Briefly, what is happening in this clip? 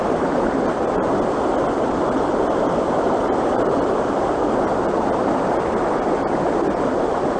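Steady rushing of a shallow creek flowing over a rocky bottom, an even watery hiss without breaks.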